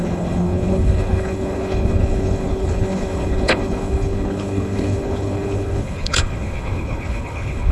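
Steady engine drone under a low rumble of wind on the microphone; the drone stops about five and a half seconds in. Two sharp clicks, one partway through and one just after the drone stops, then a fast run of light ticks.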